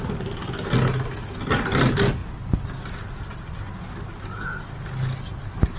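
Judgement Joker Beyblade spinning top whirring in a plastic stadium, a faint mechanical rattle. A short burst of noise about two seconds in and two sharp clicks, one near the middle and one near the end.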